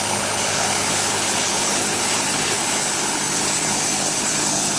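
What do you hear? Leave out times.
New Holland 3630 tractor's diesel engine running steadily while it drives a PTO mini round baler gathering sugarcane bagasse.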